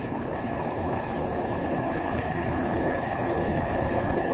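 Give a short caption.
Copeland Copelametic semi-hermetic refrigeration compressor running on three-phase power: a steady, loud mechanical hum with a thin steady whine on top.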